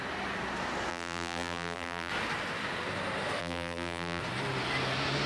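Cars driving across a railway level crossing: engine and tyre noise, with a single sharp knock about one and a half seconds in and a car's engine growing louder near the end.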